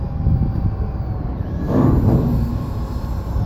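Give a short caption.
Wind buffeting the microphone in a steady, fluctuating rumble.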